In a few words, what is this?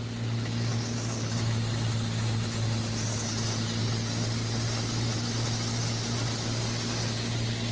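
tractor engine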